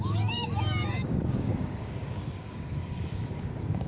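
Children's high-pitched shouts on the cricket field for about a second near the start, over a steady low engine rumble.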